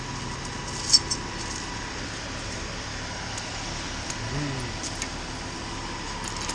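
Heavy diesel vehicles idling with a steady low rumble, over passing road traffic, with a few light metallic clinks, the sharpest about a second in.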